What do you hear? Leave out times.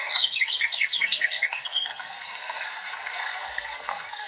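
A chorus of songbirds singing and chirping over a steady hiss, with several quick rattling trills.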